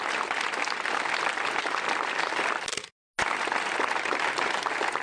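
Crowd applauding, many hands clapping at once. The sound cuts out completely for a moment a little over three seconds in, then the applause resumes.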